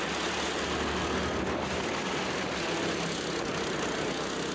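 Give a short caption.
Small gasoline engine of a motorized snowboard running at steady throttle as it carries its rider over snow, its pitch holding even, over a haze of board-on-snow and wind noise.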